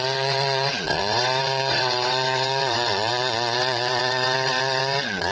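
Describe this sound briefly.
Jonsered chainsaw cutting through a standing tree trunk. Its engine pitch sags under load and picks back up again and again.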